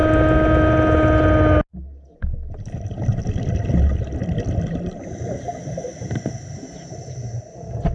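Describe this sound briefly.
Genesis 600 underwater scooter's motor and propeller running steadily with a whine, heard underwater.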